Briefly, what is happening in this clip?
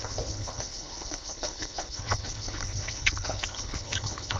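Close-miked mukbang eating sounds: chewing of pork intestines and rice, with many small wet clicks and lip smacks.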